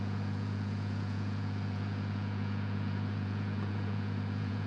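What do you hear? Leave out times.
Heavy machinery powering a crane-mounted rain rig runs with a steady low drone, under an even hiss of water spraying from the rig and falling as artificial rain.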